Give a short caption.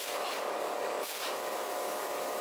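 Toilet roll and kitchen towel rewinding line running in production: a steady mechanical hum with frequent sharp clicks and knocks.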